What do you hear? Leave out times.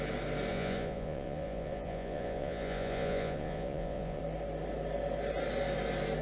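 Three hissing blasts of aerosol cleaner sprayed on starter parts.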